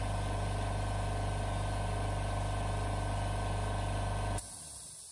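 Ingersoll Rand 5 HP electric air compressor pumping up its tank under load, running steadily, then shutting off about four and a half seconds in as the pressure switch cuts out at about 130 psi, still short of its rated 135. A short hiss of released air follows the shutoff, typical of the pressure switch's unloader valve venting the pump line.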